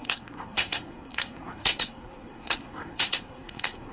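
Taurus 82 .38 Special revolver's action being cycled by hand: sharp metallic clicks of hammer and cylinder, often in close pairs, about two a second. It is the function check of the freshly reassembled action.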